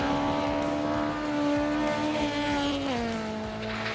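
Honda Civic rally car's engine, heard from inside the car at speed on gravel. The engine note climbs slowly under load, then drops at an upshift about three seconds in and holds, over a steady rush of tyre and gravel noise.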